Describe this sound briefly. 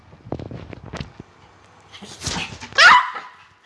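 Pomeranian barking in a run of short yaps.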